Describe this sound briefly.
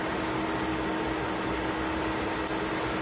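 Chicken pieces and onions sizzling in oil in a stainless steel frying pan: a steady hiss with scattered small pops, over a constant low hum.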